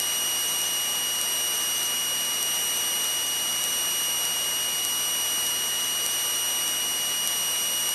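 Steady hiss with a constant high-pitched whine, the background noise of a light aircraft's headset intercom audio feed.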